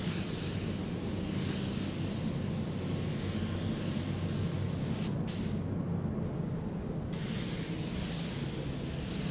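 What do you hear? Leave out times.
Compressed-air paint spray gun dusting a light coat of base coat: a loud steady hiss that swells and eases with each pass.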